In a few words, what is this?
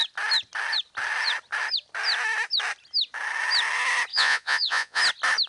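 chicken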